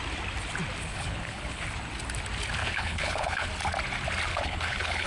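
Feet wading through a shallow river, splashing and sloshing in the water over the steady noise of the flowing stream; the splashes come thicker about halfway through.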